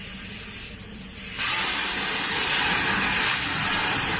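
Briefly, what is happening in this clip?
CNC air-plasma cutting torch cutting steel plate.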